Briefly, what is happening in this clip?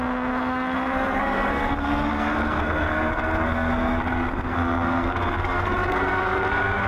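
Motorcycle engine running hard on a race track. Its note slowly falls and rises as the bike slows for corners and accelerates out of them.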